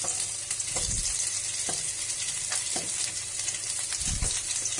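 Hot oil sizzling in a kadhai as grated ginger and chopped green chillies fry in it, with several brief ticks over the steady hiss.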